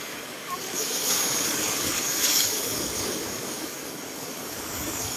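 Sea waves washing on a rocky shore with wind on the microphone, a steady rushing noise that swells for a couple of seconds about half a second in.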